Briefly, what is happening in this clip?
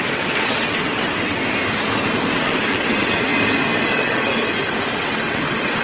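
Double-stack intermodal well cars rolling past on the rails.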